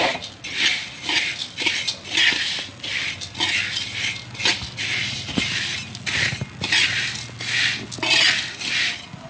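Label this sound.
spatula in wok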